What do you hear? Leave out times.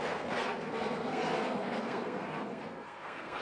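Aermacchi jet trainer's engine noise as it flies a display pass overhead.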